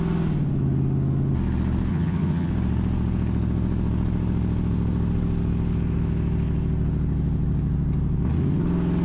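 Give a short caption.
A Ford 5.4 Triton V8 runs loud through true-dual pre-cat straight pipes while the truck drives at steady speed.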